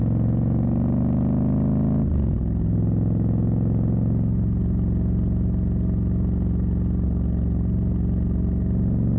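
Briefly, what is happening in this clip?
Triumph Scrambler 1200 XC's 1200 cc parallel-twin engine running while the bike rides through traffic.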